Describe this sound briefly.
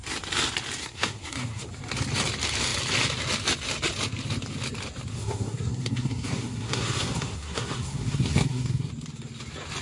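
Black plastic polybags crinkling and soil being scooped and pressed into them by hand, a run of crackling and scraping sounds.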